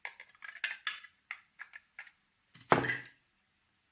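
Hands opening the plastic housing of a clamp-on ultrasonic flowmeter sensor: a run of quick small clicks and taps, then one louder knock about three seconds in as a part is set down on the table.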